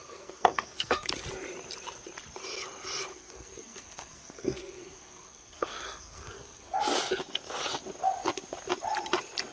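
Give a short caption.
Close-miked eating sounds: chewing and smacking food, with sharp clicks and brief slurps.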